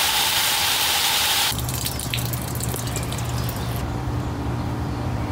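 A steady hiss like running water or spray for about two seconds, cutting off suddenly. It is followed by a quieter outdoor background with a few light ticks.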